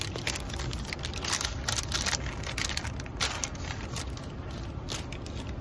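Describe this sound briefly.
Steady low rumble of road noise inside a moving car's cabin, overlaid by repeated crinkling and crackling of a plastic snack bag being handled and torn open.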